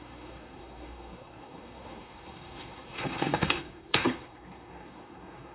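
A pot of water simmering with a low steady hiss; about two and a half seconds in, a rustling clatter as shimeji mushrooms are tipped from a plastic container into the steel pot, then one sharp knock with a short ring against the pot.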